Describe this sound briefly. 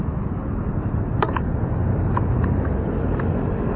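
Steady road and traffic noise heard from a moving bicycle, with sharp clicks and rattles from the bike over bumps.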